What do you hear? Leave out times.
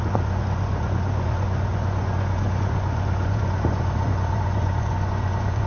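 Cessna F152's four-cylinder Lycoming piston engine heard from inside the cabin.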